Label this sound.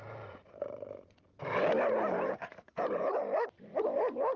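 dog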